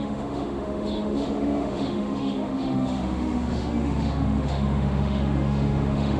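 Single piston engine of a Robin R3000-140 light aircraft droning steadily overhead on approach, its pitch easing slightly lower. Small birds chirp about twice a second over it.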